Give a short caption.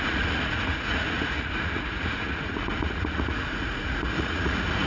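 Wind rushing over the microphone of a camera on a road bike at descending speed, over a low steady road rumble.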